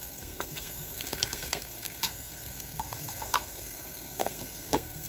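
Water running from a tap, with scattered light clicks and knocks as small items are rinsed under it.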